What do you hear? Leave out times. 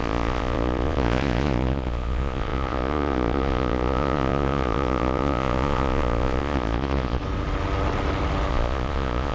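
An engine running steadily at an even speed.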